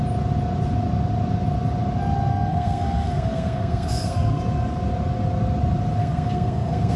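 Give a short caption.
A TTC Bombardier T1 subway train standing at a station platform, heard from inside the front car.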